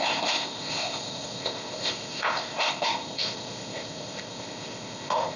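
A wooden spatula and a plastic container clacking against a wok as carrots are tipped in and stirred: two knocks near the start, a run of four about halfway, and one more near the end.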